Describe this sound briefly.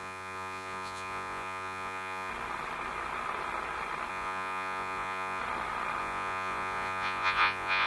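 RCA A25 vacuum-tube radio warming up after switch-on: hiss from its speaker grows steadily louder as the tubes heat.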